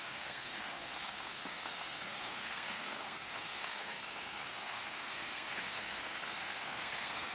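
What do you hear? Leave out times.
Summer cicada chorus: a steady, high-pitched buzz.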